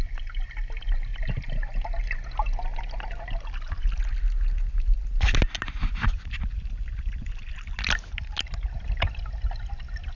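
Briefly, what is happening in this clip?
Muffled pond water trickling and rumbling, heard through a submerged GoPro.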